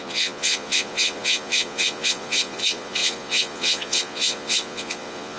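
Thread protector being screwed by hand onto a threaded pistol barrel's muzzle: a faint, even run of short scratchy rasps, about four a second, as the threads turn against each other. It stops about five seconds in.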